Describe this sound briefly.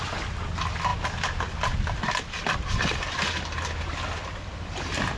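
Metal boil pot and its straining lid clanking and knocking as the pot is lifted and the cooking liquid strained off, over a steady low rumble.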